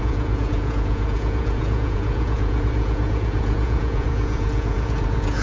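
Cat 3406E diesel engine of a Freightliner FLD120 semi truck running steadily, heard from inside the cab as an even low drone with a steady hum.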